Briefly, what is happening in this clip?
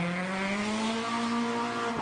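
Rally car engine accelerating hard out of a bend.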